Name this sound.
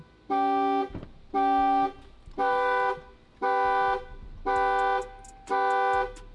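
car alarm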